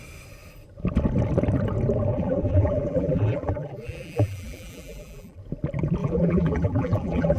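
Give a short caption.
Scuba diver breathing through a regulator underwater.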